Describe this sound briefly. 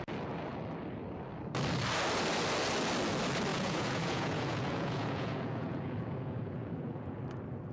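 Missile launches.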